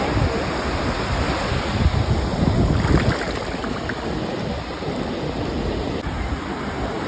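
Small sea waves washing in over wet sand and around bare feet in the shallows, a steady rush of surf that swells louder for about a second, two seconds in. Wind rumbles on the phone's microphone.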